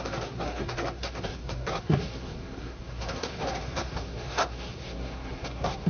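Felt-tip marker writing on a paper pad: faint, irregular scratching strokes as words are written out.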